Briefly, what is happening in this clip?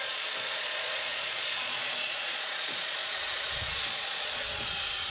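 Circular saw cutting stair-stringer notches into pressure-treated lumber, its motor whine wavering as it works through the wood.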